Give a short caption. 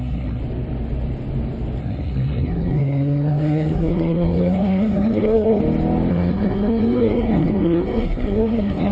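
Porsche engine heard from inside the car.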